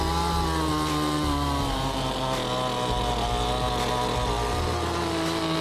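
Chainsaw running flat out as it cuts the face notch into a standing tree trunk; its pitch sags slowly as the chain bites into the wood, then holds steady.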